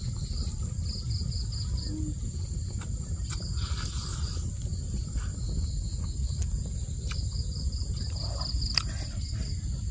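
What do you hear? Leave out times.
Insects chirring steadily at a high pitch, with a pulsing cricket-like trill above it, and a low rumble underneath. Scattered close-up clicks and crunches of chewing come through.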